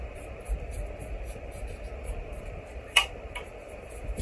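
A makeup brush being dry-brushed over a plastic terrain model: a faint, scratchy brushing, with a click about three seconds in.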